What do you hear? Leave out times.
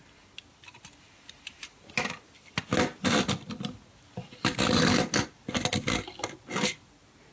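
Small plastic Lego go-kart handled and pushed along a hard tabletop.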